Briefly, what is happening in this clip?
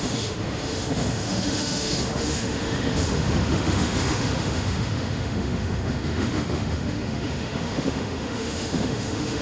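A BNSF intermodal freight train's loaded well cars and trailer flats rolling past close by at speed: a steady, loud rumble and clatter of wheels on rail.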